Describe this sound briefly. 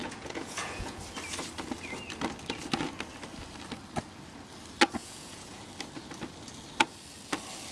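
A basting brush spreading barbecue sauce over a paper poster on a grill grate: soft, uneven wet brushing strokes.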